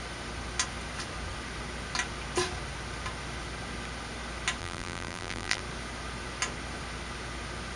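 About eight small, sharp clicks at uneven intervals over a faint steady hiss.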